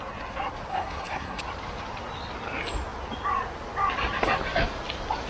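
Black Labrador making several short whining, yipping cries, more of them in the second half.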